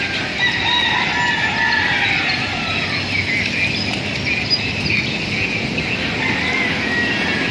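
Roosters crowing, several calls overlapping, over a steady low background noise.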